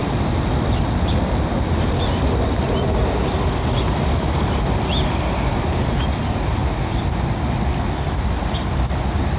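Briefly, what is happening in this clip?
Outdoor ambience.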